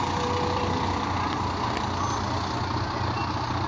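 Fire department aerial ladder truck's diesel engine running steadily as the truck rolls slowly past at parade pace.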